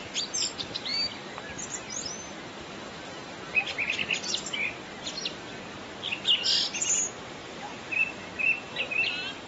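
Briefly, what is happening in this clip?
Birds chirping and trilling in quick bouts of repeated high notes, with short pauses between bouts: a recorded birdsong background track.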